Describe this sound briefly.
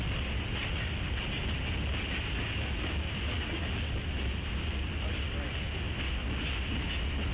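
Norfolk Southern ballast hopper cars rolling past close by: a loud, steady rumble of wheels on rail that runs on without a break.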